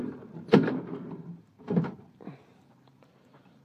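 Wooden kitchen drawers in a motorhome being pulled out one after another on their runners, giving a few sharp clunks. The loudest comes just under a second in, and the last ones follow at about two and two and a half seconds.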